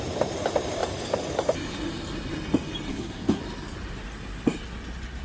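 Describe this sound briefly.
Freight train of open and sliding-wall wagons rolling past, wheels clacking rhythmically over the rail joints.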